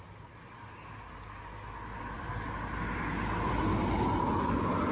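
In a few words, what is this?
car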